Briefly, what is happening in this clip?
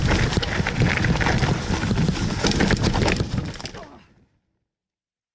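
Mountain bike riding fast down a dirt forest trail: tyres rumbling over the ground, with the chain and frame clattering over bumps and wind buffeting the microphone.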